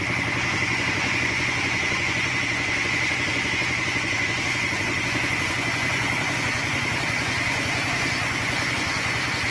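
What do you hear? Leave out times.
Sawmill band saw running steadily with a high whine as it rips a log into planks, while its drive hums underneath.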